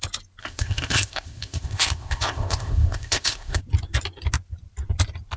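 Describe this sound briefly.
Screws being taken out of the plastic bottom case of an Acer Aspire E1-522 laptop: a long, irregular run of small clicks, ticks and scrapes from a screwdriver and handling, with a few brief pauses.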